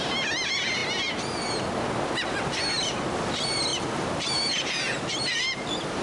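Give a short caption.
A flock of seagulls calling overhead: many short, wavering cries, often overlapping, repeated all through, over a steady background rush.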